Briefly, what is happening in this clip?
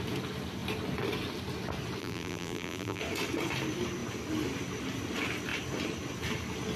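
Chili chicken gravy simmering in a steel kadhai over a gas flame, a steady bubbling hiss, with a few sharp clicks and knocks as fried chicken pieces are dropped in from a steel plate.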